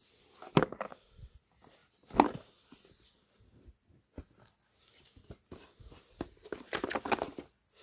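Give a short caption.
Cardboard hearing-aid box and its paper inserts being handled.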